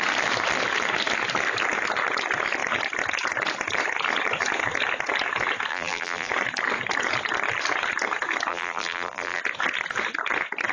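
Applause from a group of people clapping their hands, dense and steady, beginning to break up into separate claps near the end.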